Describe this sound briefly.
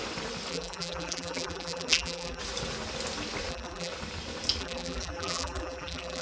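Oil sizzling faintly in a frying pan.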